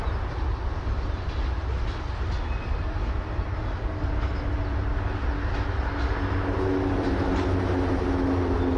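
Diesel locomotives moving a freight train slowly through a rail yard: a steady low rumble, joined about halfway through by a steady engine hum that grows a little louder as the engines work harder.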